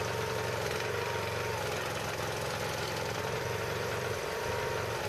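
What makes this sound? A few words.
small engine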